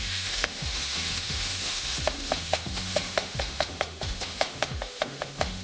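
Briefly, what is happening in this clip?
Chopped onions and tomatoes sizzling in a frying pan while a wooden spatula stirs them.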